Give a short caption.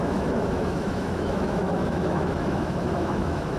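Motor yacht's engines running with steady water wash, and wind buffeting the microphone.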